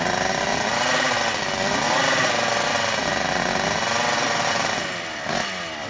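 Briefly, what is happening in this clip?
Yamaha RX drag bike's two-stroke single-cylinder engine revved over and over while the bike is held at staging, its pitch rising and falling.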